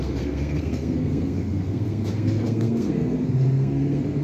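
HÉV electric suburban train pulling away close by, its traction motors humming with a low tone that climbs in steps as it gathers speed.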